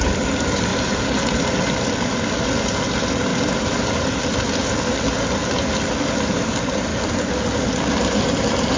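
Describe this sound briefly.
Leafy greens sizzling in a hot nonstick pan on a gas grill.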